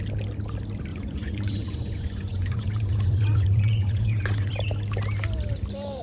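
Shallow creek water trickling over stones, a steady watery sound with small scattered splashes, over a steady low hum.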